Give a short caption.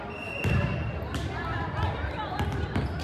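Busy gymnasium din of many voices, with volleyballs thudding and bouncing on the hardwood floor.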